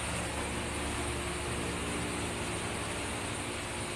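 Ship's engine-room machinery running steadily: a loud, constant mechanical drone with a steady hum under an even hiss.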